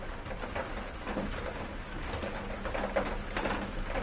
Heavy Rain, Malvern Wells, Worcestershire, UK - Rain Storm
From an overnight recording of rain on a horizontal metal door. Mix Pre 6 II with 2 x Sennheiser MKH 8020s.